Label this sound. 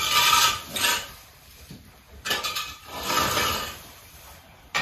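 rake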